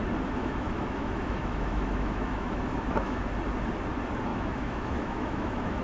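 Steady background noise, a low rumble under an even hiss like fans or machinery running, with one faint click about two and a half seconds in.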